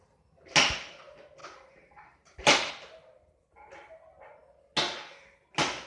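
A dog barking: four loud, sharp barks at uneven intervals, about a half, two and a half, four and a half and five and a half seconds in.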